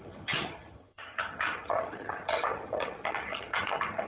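A utensil beating eggs with chopped onion in a glass bowl: faint, irregular clinks and taps against the glass, several a second from about a second in, after a single tap about half a second in.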